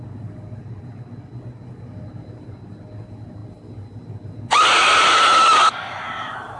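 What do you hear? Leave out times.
A jump-scare clip's recorded scream.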